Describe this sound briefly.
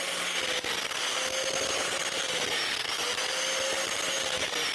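Electric angle grinder running against a steel wheel hub flange, cleaning rust off it: a steady motor whine over harsh grinding noise, its pitch dipping a little and recovering a few times as it is pressed onto the metal.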